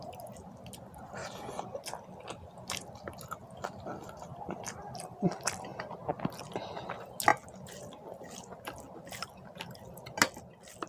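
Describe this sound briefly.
Close-miked chewing and wet mouth smacks of a person eating curried rice by hand, with squelching as fingers squeeze rice and curry together. Many short sharp clicks and smacks, irregular, throughout.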